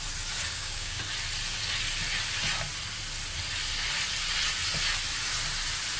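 Ground beef sizzling steadily in a hot frying pan as a plastic spatula breaks it up and scrapes it around the pan, with occasional scrapes of the spatula against the pan.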